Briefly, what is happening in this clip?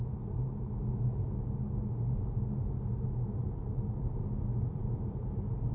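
Steady low rumble of a car driving along an open road, heard from inside the cabin: tyre, engine and wind noise blended together.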